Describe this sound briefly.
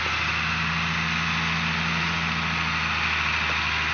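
Old tractor engine running steadily as the tractor works with its front loader, moving firewood rounds.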